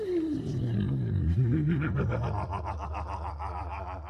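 Deep, distorted monster vocalisation: a growl that slides down in pitch, then wavers low and breaks into a rapid rattling pulse in its second half.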